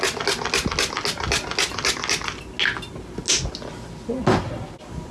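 Rapid light clicks and taps, about five a second, then a few louder single knocks: plastic makeup containers being handled, including a liquid foundation bottle and a sponge.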